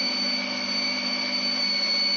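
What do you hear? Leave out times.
Electric meat grinder running steadily with a high whine as meat is fed through and minced.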